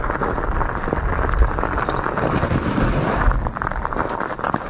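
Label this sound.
snow crunching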